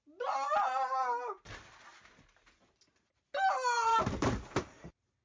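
A girl's voice letting out a loud, high, slightly wavering roar in imitation of a T. rex, followed by a little scuffling and knocking. About three and a half seconds in comes a second shrill cry, then a quick burst of thumps and knocks.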